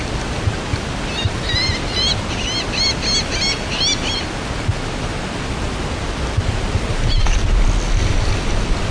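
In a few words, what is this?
bird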